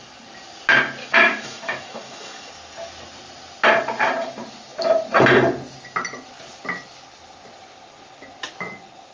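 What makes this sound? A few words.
running water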